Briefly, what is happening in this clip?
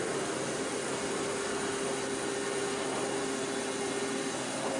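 Hwacheon L1 2500 double-column machining center milling 6061 aluminium.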